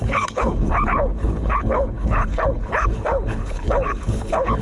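Pig dogs bailing a wild boar: rapid, repeated barking, about three barks a second, over a steady low rumble.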